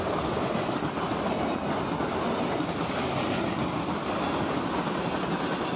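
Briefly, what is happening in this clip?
CSX freight train's cars rolling past at close range: a steady, even rumble and clatter of steel wheels on the rails as covered hoppers, boxcars and tank cars go by.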